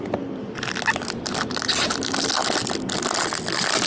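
Foil wrapper of a Bowman Chrome trading card pack crinkling loudly as it is torn open by hand. The crinkling starts about a second in and comes in two long stretches.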